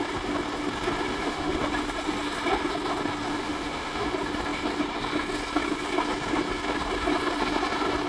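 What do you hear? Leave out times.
Steady machine hum with one constant droning tone, unchanging throughout, from electrical workbench equipment running continuously; no separate tool sounds stand out.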